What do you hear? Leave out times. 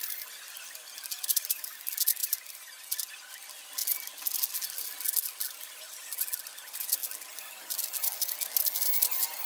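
Plastic 5x5 puzzle cube being turned fast in the hands: rapid runs of clicks and clacks as its layers snap round, in bursts with short pauses between them.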